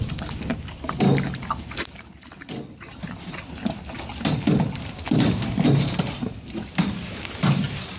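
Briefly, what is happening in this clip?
A horse eating feed from a plastic bucket: chewing, and its muzzle rooting and knocking in the bucket in irregular bouts.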